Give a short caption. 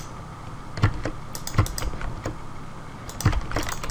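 Computer keyboard typing and mouse clicks: scattered keystrokes at irregular intervals.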